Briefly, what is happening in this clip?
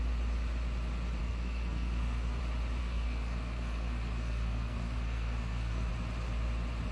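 Big truck's engine running steadily at low speed, heard from inside the cab as a constant low hum.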